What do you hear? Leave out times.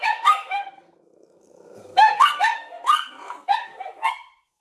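A Yorkshire Terrier and a Lhasa Apso barking, in quick bursts of several sharp barks with short pauses between them.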